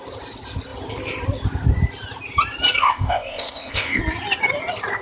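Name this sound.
bird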